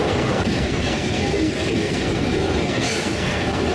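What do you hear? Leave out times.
Freight train of coal hopper cars rolling past at steady speed: continuous rumble and rattle of steel wheels on rail, with a run of clicks as the wheels cross rail joints.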